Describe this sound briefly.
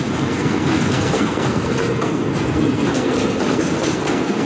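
A freight train of container-carrying flatcars rolling past close by: a steady heavy rumble of steel wheels on rail with many quick knocks as the wheels cross rail joints.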